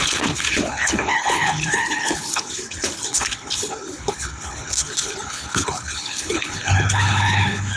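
A rooster crowing, with a drawn-out call near the end. Sharp clicks of a fork and eating come about half a second in.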